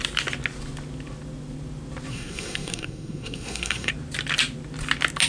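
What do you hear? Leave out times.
Handling noise from a Windx65 mechanical keyboard being held and turned over in the hands: scattered light clicks, taps and rattles of fingers and keycaps against the case.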